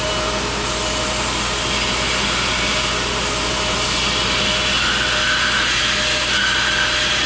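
Electric sander or grinder running steadily, grinding down the metal body of a pair of snap ring pliers so they clear a lip. A higher whine comes and goes in the second half.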